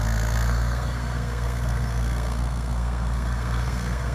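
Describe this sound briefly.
Diesel engines of a Swaraj 744 FE and a Mahindra 575 DI XP Plus tractor running steadily under load as they pull land levellers across loose soil.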